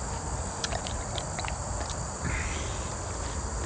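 Crickets chirring steadily in the grass, a constant high-pitched drone, with a few faint clicks in the first couple of seconds and a brief rustle about two and a half seconds in.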